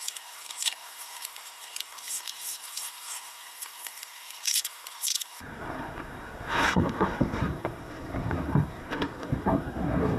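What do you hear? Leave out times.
Hand work on a wooden boat hull.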